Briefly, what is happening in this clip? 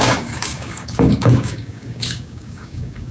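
Paper burger wrappers crinkling and rustling as they are unwrapped and handled.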